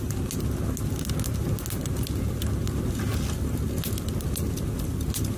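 Wood campfire of dry sticks crackling, with sharp pops at irregular intervals, the loudest about two and four seconds in, over a steady low rumble.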